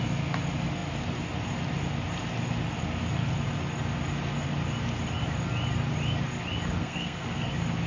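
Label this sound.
engine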